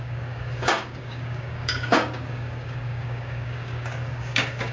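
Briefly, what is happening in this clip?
Kitchen utensils clinking and knocking against dishes and cookware at an irregular pace, over a steady low hum.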